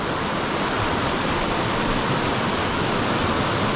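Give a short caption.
Rushing water of a mountain stream and waterfall, a steady, even rush with no breaks.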